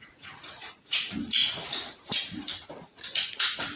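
People chewing Pringles potato crisps: a run of short, uneven crunches.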